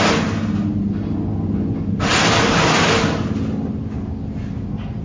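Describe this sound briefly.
Three bursts of scraping and rattling from parts being handled on the car.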